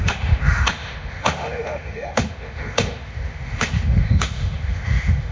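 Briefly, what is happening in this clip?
A heavy fish-cutting knife chopping through a giant trevally head on a wooden stump block.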